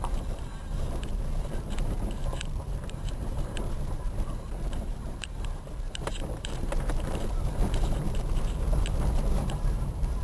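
Dacia Logan driving down a rough dirt mountain road: a steady low rumble of the car and its tyres, with scattered sharp clicks and knocks throughout.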